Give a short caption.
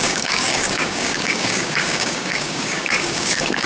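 Cat grooming itself, licking its paw and washing its face: a rapid run of wet licking clicks.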